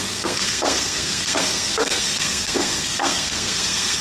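Chopped onions and curry leaves sizzling in a non-stick frying pan, with a spatula stirring through them in short, repeated scrapes against the pan.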